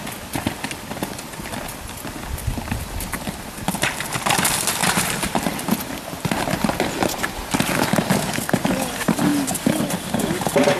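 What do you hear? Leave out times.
Hoofbeats of a ridden horse moving over sand arena footing, in a repeating rhythm that comes and goes across the gaits.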